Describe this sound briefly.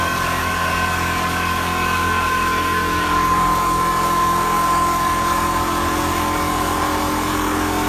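Single-needle computerized quilting machine running and stitching.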